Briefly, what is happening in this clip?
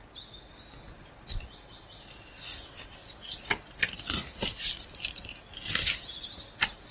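Paper pages of a book being handled and turned: a run of soft rustles and several crisp snaps.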